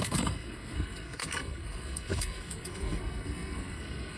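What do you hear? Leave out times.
Wind rumbling on the microphone.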